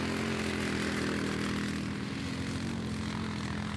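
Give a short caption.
Quad bike (ATV) engine running.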